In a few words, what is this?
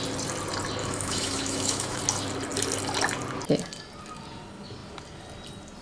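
water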